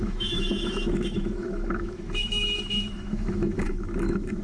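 Steady vehicle noise with two short horn toots, the first about half a second in and the second about two and a half seconds in.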